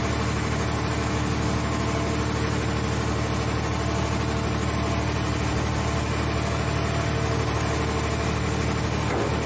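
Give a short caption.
Movable scrap car baler's power unit running steadily while its grapple arm handles a car shell.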